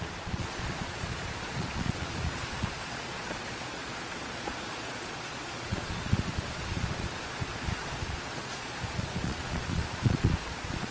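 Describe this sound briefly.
Steady rushing hiss of a small waterfall spilling over rocks into a pond, with a few irregular soft low thumps over it.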